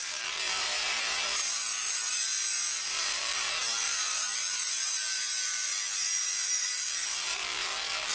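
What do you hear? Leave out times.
Handheld angle grinder running at full speed and grinding a steel pipe, a steady whining grind that wavers as the disc bites the metal.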